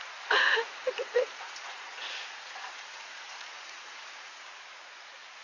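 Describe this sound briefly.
Steady rain falling in an even hiss.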